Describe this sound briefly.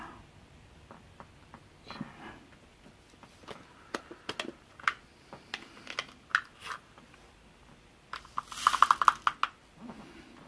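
Light, irregular clicks of square resin diamond-painting drills being tapped down onto the adhesive canvas with an applicator pen.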